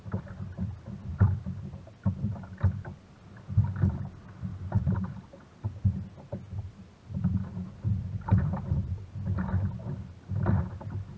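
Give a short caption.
Small waves slapping and knocking against the hull of a sit-on-top kayak, an irregular run of low thuds and splashes.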